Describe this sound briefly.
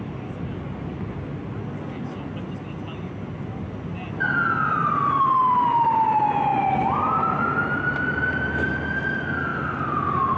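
An emergency vehicle's siren wailing loudly.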